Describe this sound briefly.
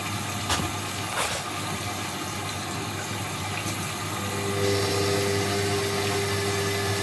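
Indesit front-loading washing machine running, with water sloshing in the drum.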